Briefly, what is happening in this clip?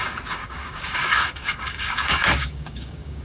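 Paper sticker sheets rustling and crackling as they are handled.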